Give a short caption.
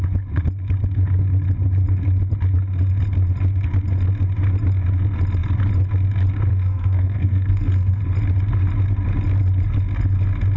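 Steady, loud low rumble of a moving bicycle picked up by a seat-post-mounted GoPro Hero 2 in its sealed housing: road vibration through the frame and wind on the housing.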